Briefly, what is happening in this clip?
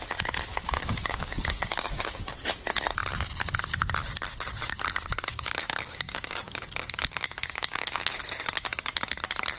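Nearly empty spray paint can sprayed against a wall: a continuous hiss full of crackling spits and sputters as the last paint and propellant run out.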